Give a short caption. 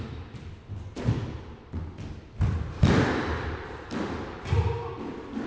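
Squash rally.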